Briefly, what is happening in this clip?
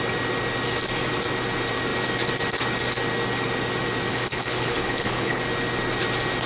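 Folded paper strip modules of an origami bracelet being creased and tucked by hand: soft, irregular paper crinkles and a few sharper ticks.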